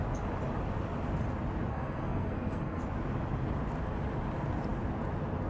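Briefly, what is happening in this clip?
Steady rumble of distant road traffic, with two faint sharp ticks late on.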